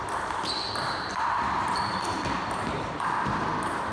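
Table tennis rally: a celluloid ball being struck back and forth, a series of sharp pings and clicks off the bats and table, about one a second, ringing in the large sports hall.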